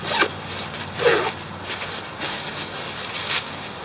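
Three brief, faint rustles of a fabric stuff sack being handled, with the packed bed-net shelter inside it.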